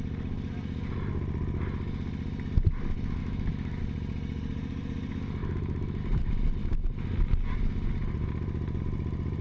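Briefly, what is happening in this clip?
KTM 950 Super Enduro's V-twin engine pulling away from a standstill and riding on along a gravel track, heard from the rider's helmet.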